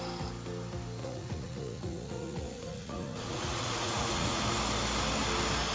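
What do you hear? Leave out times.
Tormach PCNC 770 CNC mill cutting an aluminium part.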